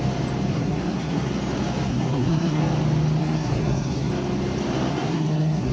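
Mengele Blitz 1000 silage chopper-blower running steadily under load, chopping fresh grass fed in by its conveyor and blowing it up the pipe into a tower silo, driven by a Hürlimann XA86 tractor. A steady low machine hum under a dense rushing noise.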